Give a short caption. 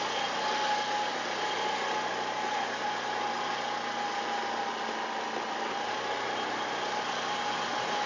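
A motor engine running steadily with a constant hum.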